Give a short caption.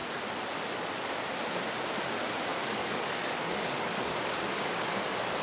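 Steady rush of a small waterfall pouring into a rock pool.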